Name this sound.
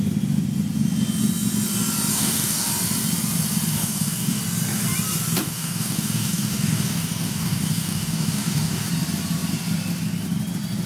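car engine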